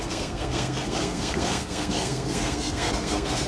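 Whiteboard being wiped clean with an eraser, in quick back-and-forth rubbing strokes about four a second, after a single knock as the wiping begins.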